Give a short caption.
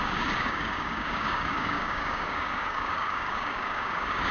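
Motor scooter on the move in traffic: wind rushing over the microphone over the steady drone of the scooter's small engine.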